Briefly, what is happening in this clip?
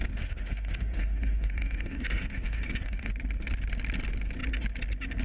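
Wind buffeting the camera microphone of a downhill mountain bike at speed, a steady low rumble throughout, with the clatter and rattle of the bike bouncing over a rough dirt trail coming in bursts.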